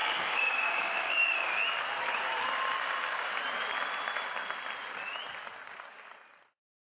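Large theatre audience applauding. The clapping fades away over the last couple of seconds and cuts off shortly before the end.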